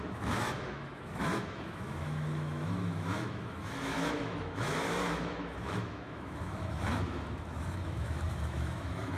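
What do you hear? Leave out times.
Monster trucks' supercharged V8 engines, loud.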